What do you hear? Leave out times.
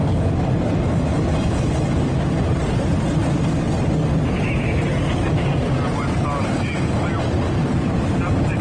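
Loaded double-stack freight cars rolling past at close range: a steady, unbroken noise of steel wheels running on the rails.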